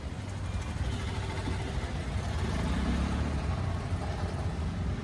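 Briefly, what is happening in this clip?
Street traffic with auto-rickshaw engines passing.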